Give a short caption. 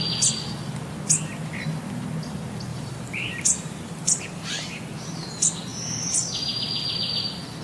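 Birds chirping and calling, with short sharp high chirps and brief buzzy trills over a low steady hum.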